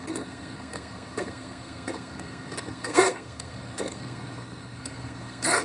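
Small hobby servo motor whirring in two short bursts, about three seconds in and again near the end, as it turns to follow a slider moved on a phone over Bluetooth LE. Faint ticks come in between.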